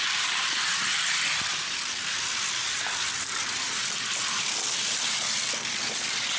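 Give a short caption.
Two 1:64 die-cast race cars rolling down a gravity race track.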